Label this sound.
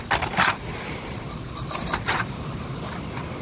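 aluminium foil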